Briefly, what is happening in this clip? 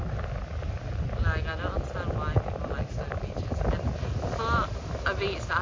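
Wind buffeting a phone's microphone, a heavy, continuous low rumble, with voices talking intermittently over it.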